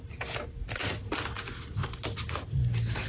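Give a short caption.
Paper banknotes being handled and stuffed into cash envelopes in a budget binder: faint rustling and crinkling with many small scattered clicks.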